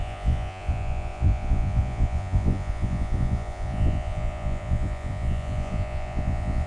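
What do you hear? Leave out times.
Electric hair clipper running with a steady hum while it cuts hair over a comb on the back of the head, blending the line of a fade. Irregular low thumps sound beneath the hum throughout.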